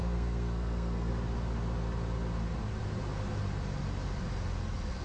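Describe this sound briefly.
Cessna 172's piston engine and propeller droning steadily inside the cockpit on final approach.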